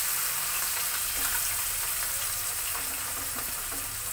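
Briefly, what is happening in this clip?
Spiced mola carplet fish sizzling steadily in mustard oil in a non-stick wok, with a few light spatula taps and scrapes as the fish is stirred.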